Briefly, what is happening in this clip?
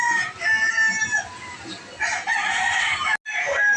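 Roosters crowing, several long calls one after another.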